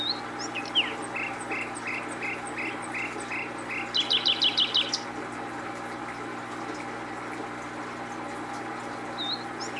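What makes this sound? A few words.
bird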